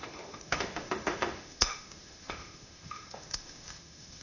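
Metal spoon clinking and scraping in a frying pan as pan-fried gnocchi are spooned out, about five sharp clinks over a faint sizzle from the hot pan.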